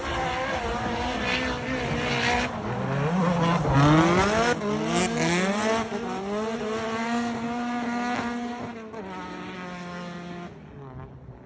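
Two drift cars sliding in tandem, their engines revving at high rpm with the pitch repeatedly rising and falling as the throttle is worked, over the hiss and squeal of spinning tyres. Loudest as they pass about three and a half seconds in, then fading away.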